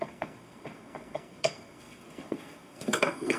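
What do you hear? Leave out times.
Milling machine spindle power-tapping a drilled hole: a quick run of light clicks.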